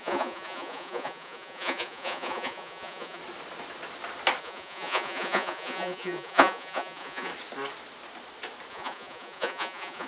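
Close handling of clear plastic and paper on a table: rustling with a few sharp clicks and taps, the loudest about two-thirds of the way through, under low indistinct voices.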